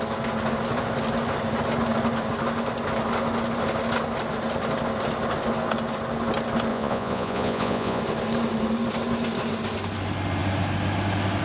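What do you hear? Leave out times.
Tractor-driven FAE stone crusher running steadily under load, its engine and rotor holding a constant pitch, with frequent knocks and rattles of gravel being crushed.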